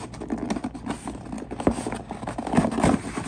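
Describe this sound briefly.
Cardboard mailer box being handled and its lid pried open.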